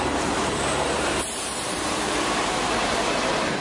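Hong Kong double-decker electric tram running along its street track, heard from on board: a steady rumble of wheels and running gear, with a low hum that drops away about one and a half seconds in.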